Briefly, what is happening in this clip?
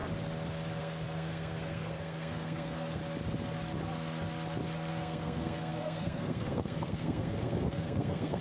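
A boat motor running steadily at speed on a wooden dugout canoe. Water rushes and splashes along the hull, and wind buffets the microphone.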